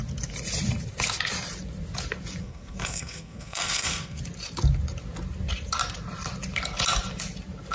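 Gloved hands handling the paper leaflet and small plastic parts of a Kinder Surprise toy: papery crinkling and rustling with small clicks, the sharpest crackles a little before four seconds in and again about seven seconds in.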